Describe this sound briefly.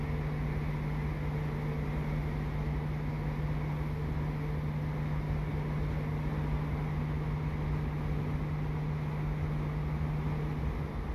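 Cabin running noise of a British Rail Class 150 Sprinter diesel multiple unit under way: the underfloor Cummins diesel engine's drone over a steady rumble.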